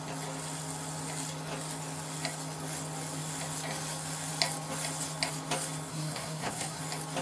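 Chinese sausages sizzling faintly in a small nonstick pan now that the boiling water has cooked off, with a few light clicks of wooden chopsticks turning them. A steady low hum runs underneath.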